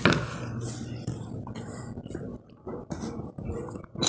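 Irregular knocks, clicks and rustling as the phone is handled and swung about, with a sharp knock just after the start and another near the end.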